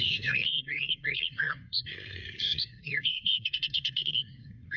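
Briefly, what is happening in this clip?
Oriental magpie-robin of the white-breasted form singing hard: a fast, nearly unbroken run of short whistled, gliding notes mixed with harsher chattering calls.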